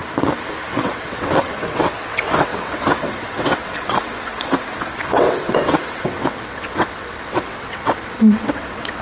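Close-up chewing of a bite of raw cucumber: a string of irregular crisp crunches and wet mouth clicks, a few louder ones about five and a half seconds in and again near the end.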